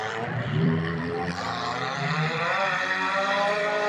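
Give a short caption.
Engines of several stripped compact demolition derby cars revving, their pitch rising and falling as they accelerate and back off.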